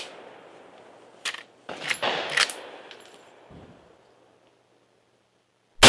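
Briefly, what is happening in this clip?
Lever-action rifle at a range: a few sharp metallic clicks of the action being worked.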